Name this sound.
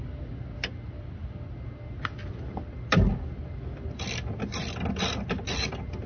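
ratchet wrench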